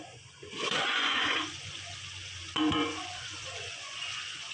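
Chicken chukka sizzling in an aluminium kadai on a gas stove as its plate lid is lifted after twenty minutes of covered cooking: a rush of hiss about a second in, then steady sizzling. Two sharp metal knocks come near the middle and just before the end.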